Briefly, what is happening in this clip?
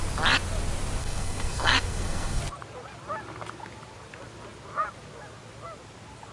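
Waterfowl calling in a run of short field recordings: a loud, dense flock chorus.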